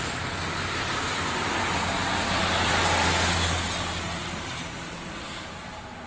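Intercity coach passing close on a highway: engine drone and tyre noise grow to a peak about three seconds in, then fade as it draws away.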